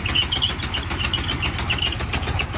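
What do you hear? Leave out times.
Golf cart's swapped-in gasoline engine running steadily at a low speed, with an even, rapid firing pulse.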